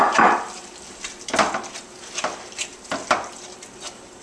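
A utensil scraping and knocking against a frying pan as thick chicken and cream cheese are stirred together. There is one loud scrape right at the start, then short irregular scrapes every half second or so.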